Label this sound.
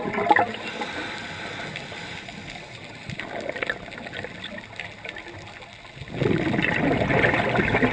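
scuba bubbles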